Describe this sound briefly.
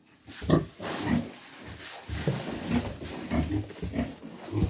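A heavily pregnant sow, due to farrow, grunting over and over as she moves about her pen.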